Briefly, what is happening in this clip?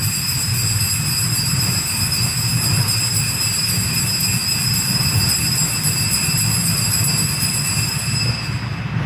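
Altar bells ringing without a break at the elevation of the consecrated host, marking the consecration.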